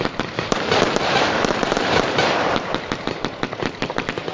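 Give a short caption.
Fireworks firing in rapid succession.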